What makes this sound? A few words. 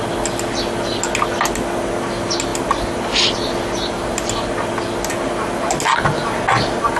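computer mouse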